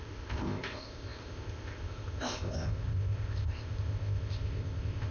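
Water taxi's engine running with a low rumble that swells and steadies about two seconds in as power is applied, with a few short knocks.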